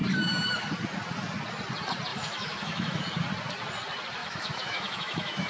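Black woodpecker giving one drawn-out, evenly pitched call, about half a second long, shortly after the start. A low steady rumble lies underneath.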